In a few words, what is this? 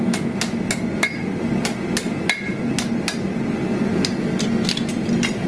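forge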